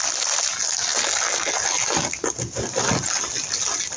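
Clear plastic wrapping and paper rustling and crinkling as a rolled diamond-painting canvas is handled and rolled up: a steady, uneven crackle made of many small ticks.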